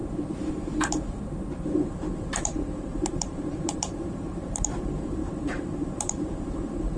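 Computer mouse clicks, scattered and irregular, several in quick pairs, as a slideshow's right-click and pointer-option menus are opened and chosen from. A steady low hum lies under them.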